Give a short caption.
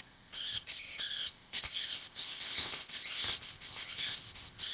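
Sunbird lure calls: a rapid, high-pitched chattering of short arching chips in runs separated by brief pauses. The track mixes the calls of the kolibri ninja (konin) and the sogon (sogok ontong), made to draw in small birds.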